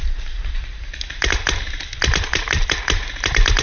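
Paintball marker firing in three quick bursts of sharp shots, several a second, the first starting about one and a half seconds in.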